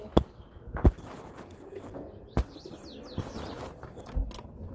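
Domestic pigeons cooing in a loft, with three sharp knocks in the first half and some short high chirps in the middle.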